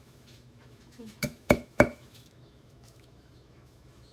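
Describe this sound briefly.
Wooden pestle pounding red chilies and garlic in a large mortar.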